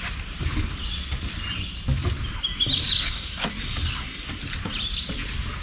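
Hooded warbler and red-eyed vireo singing short, high phrases, over a low rumble of footsteps on a wooden boardwalk.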